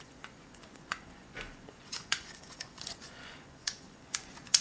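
Small plastic clicks and taps as the halves of a tinted plastic Raspberry Pi case are handled and fitted together. The clicks come irregularly, sparse at first and more frequent from about two seconds in, the sharpest one near the end.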